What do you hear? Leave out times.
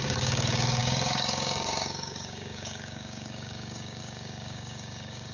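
Mamod toy live-steam traction engine starting up.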